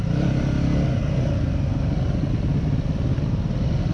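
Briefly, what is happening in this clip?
Yamaha WR250R's single-cylinder four-stroke engine running steadily while riding a dirt trail.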